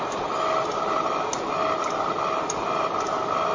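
Lathe boring the inside of a steel roller's bore: a steady cutting noise from the tool working in the spinning roller, with a faint tone that comes and goes and a few sharp ticks.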